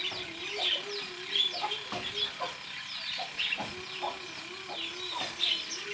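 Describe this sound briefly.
Caged birds in an aviary chirping and chattering continuously.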